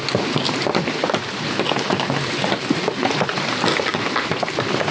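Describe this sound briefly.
Heavy rain pattering steadily, with sharp knocks of a wooden baton striking the spine of a knife to split small kindling from firewood.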